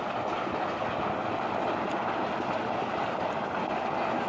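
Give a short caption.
Open fire burning through dried bamboo and trees: a steady rushing noise with frequent sharp crackles and a few louder pops.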